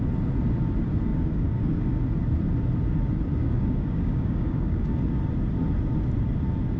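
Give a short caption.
Steady cabin noise of a Boeing 757-300 on final approach, heard from a window seat over the wing: a loud, even rush of airflow and engine noise.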